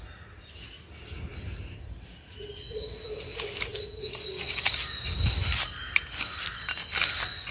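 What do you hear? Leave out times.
Gusts of wind rumbling on the microphone.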